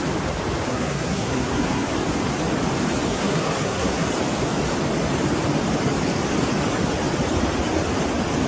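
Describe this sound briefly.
Rough sea surf breaking and washing onto a beach, a steady, dense rush of water noise.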